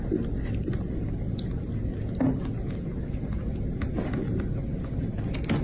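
Kittens play-fighting in a small plastic toy wrestling ring: soft scuffling with a few short knocks and thumps as they hit the ring and its mat, the sharpest about two seconds in.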